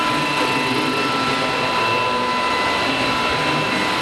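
Steady high-pitched whine of several held tones over the continuous murmur of a crowd in a large hall.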